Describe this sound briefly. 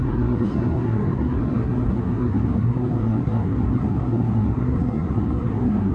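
Cabin noise aboard a Boeing 737 MAX 8, heard from a seat beside the wing: the steady drone of its CFM LEAP-1B turbofan engine and rushing air.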